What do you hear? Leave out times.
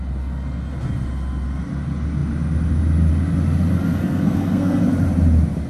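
Peterbilt 320 garbage truck with an Amrep Octo automated side-loader pulling up, its engine growing louder as it approaches, with air brakes.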